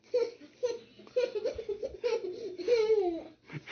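A young child laughing in repeated short, high-pitched bursts, with a longer falling squeal of laughter about three seconds in.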